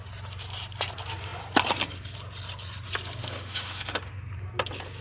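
Small cardboard parts box being handled and opened by hand: its flaps crackle and scrape in a run of irregular clicks, the sharpest about 1.5 and 2 seconds in. A steady low hum runs underneath.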